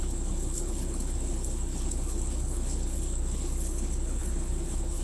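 Steady low rumble inside a car's cabin from the running car, with a faint steady hum over it.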